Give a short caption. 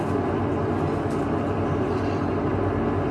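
Steady whirring drone of a kitchen range hood exhaust fan, with a faint hum under the rushing air.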